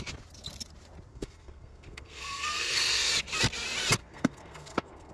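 Cordless drill/driver whirring in two runs against the van's metal window frame: a brief one at the start and a longer one of about a second midway, its pitch wavering and rising. Sharp clicks and taps of the tool and screws being handled come between.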